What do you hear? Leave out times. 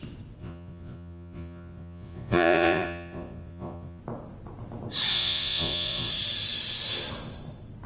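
Breath and vocal sounds made by a performer as body percussion.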